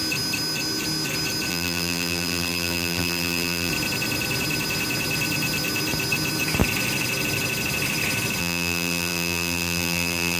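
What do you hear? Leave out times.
MakerGear M2 3D printer printing, its stepper motors giving high-pitched tones that pulse rapidly as the print head moves back and forth, over a steady whir.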